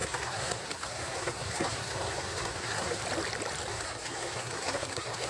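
Steady rush of flowing stream water, with a few faint short ticks.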